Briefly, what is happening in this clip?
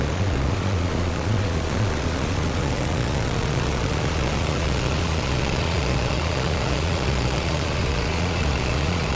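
Heavy engine of a sand dredger running steadily with a deep hum, under an even rush of water from hoses jetting onto wet sand in a barge's hold.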